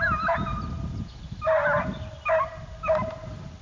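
Hunting hounds baying on a hare's scent trail, about five drawn-out bays over the few seconds, with a steady ringing pitch.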